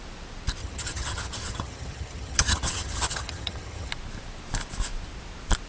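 Several short bursts of scraping and rubbing against a bike-mounted camera, with a few sharp knocks, the sharpest near the end, over a steady hiss.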